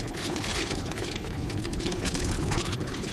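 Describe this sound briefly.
Rain hitting the windshield and roof of a moving car, heard from inside the cabin as a dense patter of drops over the car's low road rumble.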